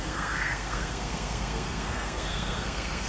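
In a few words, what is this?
crow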